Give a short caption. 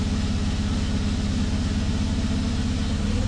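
Forklift engine running steadily.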